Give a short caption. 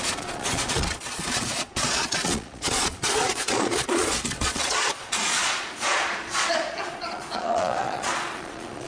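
Styrofoam panel rubbing and scraping against a cardboard box as it is pushed in to fit as a liner, making an irregular scratchy noise in short strokes for most of the stretch.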